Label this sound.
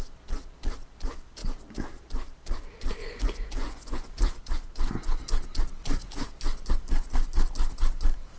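paintbrush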